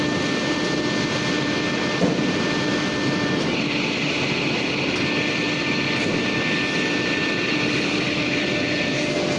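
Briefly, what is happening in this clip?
Automatic sheet-metal production line for drawer filing cabinets running: a steady machine hum with a constant whine from conveyor and press motors, and a few sharp metal knocks at irregular intervals.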